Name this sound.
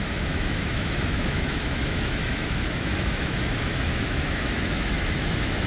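wind and rain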